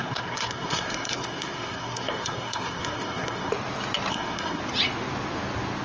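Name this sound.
plastic toy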